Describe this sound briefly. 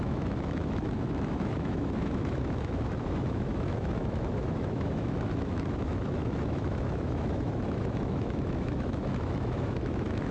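Light airplane in flight after takeoff: steady engine and propeller drone mixed with heavy wind rush on a microphone mounted under the aircraft.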